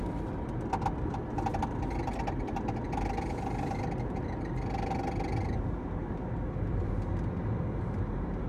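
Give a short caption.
Inside a 2013 Ford Mustang's cabin while driving: steady road and engine noise, with a dashboard rattle of short clicks and buzzing that comes and goes in spells. Its cause is unknown to the owner.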